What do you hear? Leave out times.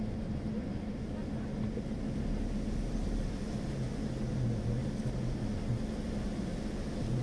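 Steady low hum of a car's engine and drivetrain heard from inside the cabin as the car drives through floodwater covering the road.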